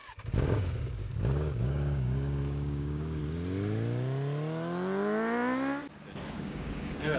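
Motorcycle engine revving: a couple of quick blips, then a long, steady climb in pitch that cuts off suddenly about six seconds in.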